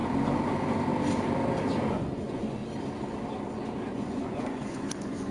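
Mercedes-Benz Citaro Facelift city bus idling at a stop: a steady low hum, louder for the first two seconds or so with a higher tone over it.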